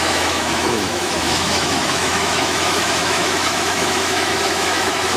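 Amphibious pontoon-track excavator's diesel engine running steadily with a constant low hum, as the machine works its boom and bucket.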